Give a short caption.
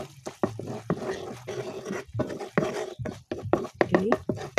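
Wooden spatula scraping and tapping in short strokes against a nonstick frying pan as canned corned beef is stirred in oil.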